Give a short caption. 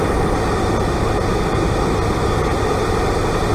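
Turbocharged Mk1 Mazda MX-5's four-cylinder engine, fitted with a TD04 turbo, running, heard from inside the engine bay as a loud, steady rushing noise over a low engine hum.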